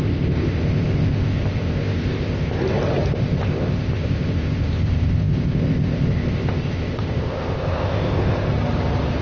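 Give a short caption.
Jeep engine running at rock-crawling speed, a steady low rumble.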